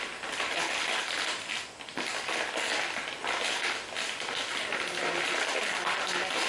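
A plastic snack bag being handled and opened: a dense, continuous crinkling and crackling, with one sharp, louder crackle near the end.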